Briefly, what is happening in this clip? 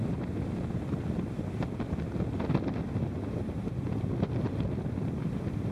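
Strong, gusty storm wind buffeting the microphone: a steady loud rumble broken by rapid crackles. The wind comes from Hurricane Sandy.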